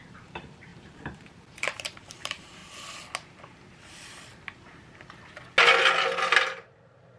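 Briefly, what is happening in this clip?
Small knife slicing a peeled banana on a ceramic plate.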